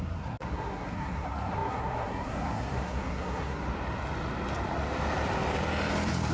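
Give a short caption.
Road traffic: cars driving past on a busy city street.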